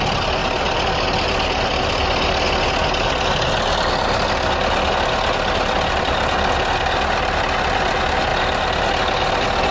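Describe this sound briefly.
Scania R500's V8 diesel engine idling steadily.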